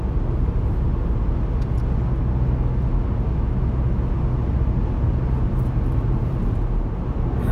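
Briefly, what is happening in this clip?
Steady road noise inside a car cruising at highway speed: an even, low rumble of tyres and engine.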